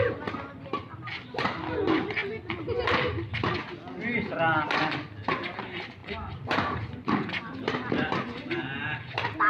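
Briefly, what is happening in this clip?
Badminton rally: a run of sharp clicks of rackets striking the shuttlecock.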